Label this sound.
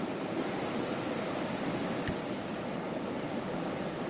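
water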